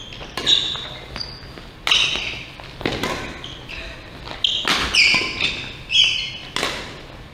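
Badminton doubles rally: rackets striking the shuttlecock in several sharp hits about a second apart, with court shoes squeaking briefly on the wooden floor between shots.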